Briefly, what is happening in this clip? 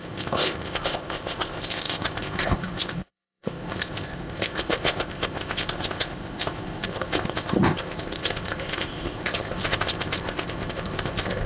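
Close-miked eating sounds: wet chewing and mouth noises with many small irregular clicks and scrapes.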